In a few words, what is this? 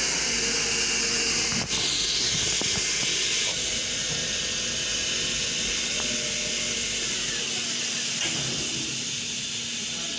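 pneumatic gripper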